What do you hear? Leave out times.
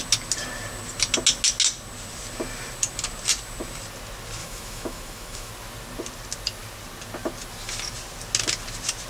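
Scattered small clicks and light scratches from hands handling and marking a small plastic camera mount part.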